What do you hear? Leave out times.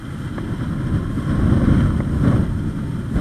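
Wind buffeting the microphone of a camera mounted on a flying kite.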